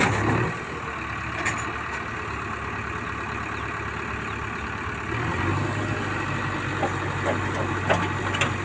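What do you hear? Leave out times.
JCB 3DX backhoe loader's diesel engine running steadily as its backhoe arm works.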